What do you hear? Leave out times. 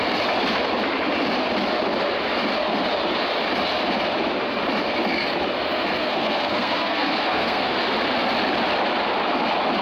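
Freight train of autorack cars rolling past close by: a steady, loud noise of steel wheels running on the rails, without let-up.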